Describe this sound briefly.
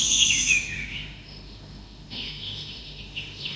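Small birds chirping and twittering in bouts.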